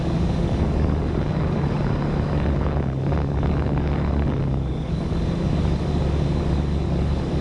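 A camera drone's electric motors and propellers hum steadily in flight, heard from the camera mounted on it, with a few steady low tones and a thin high whine over a rushing hiss.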